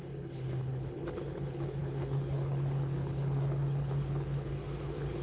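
Cordless drill running steadily at one speed, a constant motor whine, with its bit pressed against the plastic front grille and no pilot hole drilled yet.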